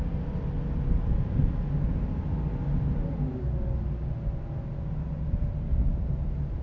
Wasted GTA
‘‘And because the character is always middle aged, it’s referring to the life that could have been and now stops to exist. So, it doesn’t necessary reflect on the life that existed but to the life that could have existed but now will never exist.’’
6 November, 12:36